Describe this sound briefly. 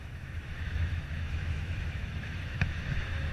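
Wind rushing over the microphone of a camera on a moving bicycle, over a low tyre rumble on the road. It grows louder as the bike gathers speed.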